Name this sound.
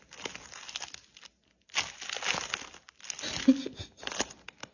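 plastic bag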